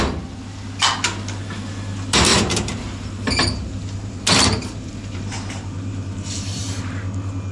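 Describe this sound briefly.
Food sizzling in a cooking pot or pan.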